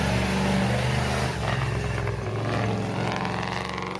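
Engine of a lifted monster-truck school bus running as the bus drives slowly past, a steady low drone that fades towards the end.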